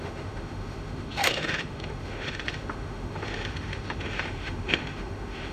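A person biting into a potato chip, with a sharp crunch about a second in. Then quieter crunching as the chip is chewed, with a few small crackles.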